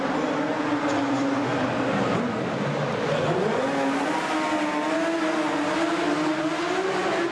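Speedway sidecar racing outfit's engine running hard on a dirt oval. Its pitch drops about two and a half seconds in, then climbs again and holds high.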